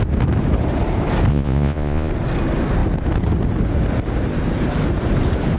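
Loud, steady wind rushing and buffeting over the ride camera's microphone as a steel roller coaster train runs through its track at speed, with the train's low rumble beneath.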